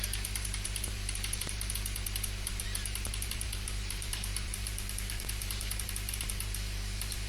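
Rapid computer mouse clicks, several a second, each placing a point on a polyline traced around a boundary, over a steady low electrical hum.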